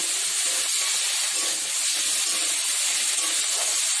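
Chopped onion, garlic and freshly added ginger sizzling steadily in hot oil in a kadai as they are stirred with a spatula.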